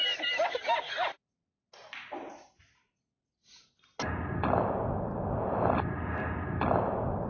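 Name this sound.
snooker balls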